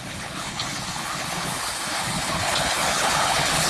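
Miniature steam locomotive running toward the listener and drawing level, its sound growing steadily louder, with a few sharp clicks along the way.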